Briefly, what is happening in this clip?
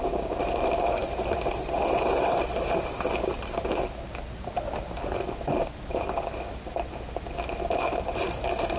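Gift wrapping paper and ribbon rustling and crinkling in the hands as a present is unwrapped, in irregular crackles.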